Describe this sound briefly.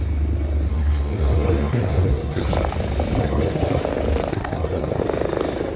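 Helicopter flying low overhead, its rotor beating steadily.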